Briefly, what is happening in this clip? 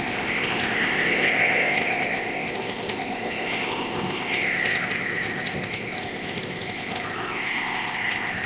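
Shark upright vacuum cleaner running on carpet.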